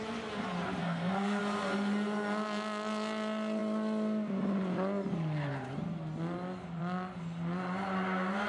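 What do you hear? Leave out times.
Honda Civic four-cylinder rally car engine revving hard, its pitch climbing and dropping over and over through gear changes and braking into corners.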